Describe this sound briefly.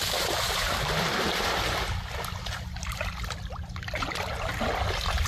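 Muddy pond water splashing and sloshing as people wade chest-deep through it, bending to grope in the water. It comes in four swells.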